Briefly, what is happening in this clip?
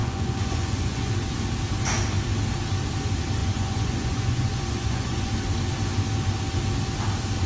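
Steady low roar of a commercial wok range: gas burners and the extractor hood running, with a steady faint hum.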